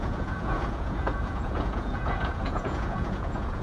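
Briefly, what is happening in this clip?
Small 0-4-0T saddle-tank steam locomotive and its coaches running along the track.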